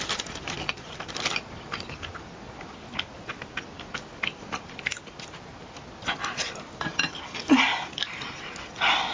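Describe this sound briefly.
Close-up eating sounds: chewing, smacking and slurping of black-bean-sauce instant noodles, with chopsticks clicking on the dishes. A few short hums or murmurs are mixed in.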